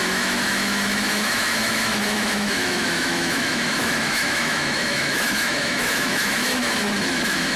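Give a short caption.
Saloon stock car's engine heard from inside the cockpit during a race, its pitch rising and falling again and again as the car revs up and backs off around the track.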